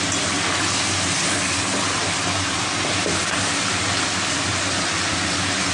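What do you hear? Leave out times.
Chicken pieces sizzling steadily as they fry in oil in a wok, turned over with a spatula, with a few light clicks of the spatula against the pan.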